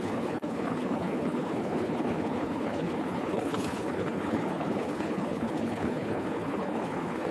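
Steady road noise of a car driving, tyres on a snow-packed road with the engine underneath, heard from inside the car.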